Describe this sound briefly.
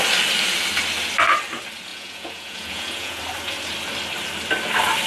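Boiled potato pieces sizzling in hot oil in a nonstick kadai.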